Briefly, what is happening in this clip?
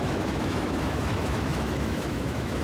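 Loaded autorack freight cars rolling past close by: a steady noise of steel wheels running on the rails.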